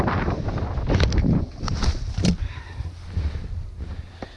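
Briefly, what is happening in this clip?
Wind buffeting an action camera's microphone as a skier descends a steep snow slope, with the hiss of skis on snow.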